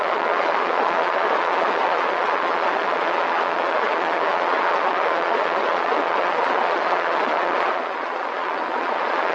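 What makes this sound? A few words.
flowing water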